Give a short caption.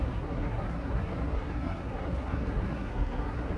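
Steady restaurant room noise: an even low rumble with no distinct events.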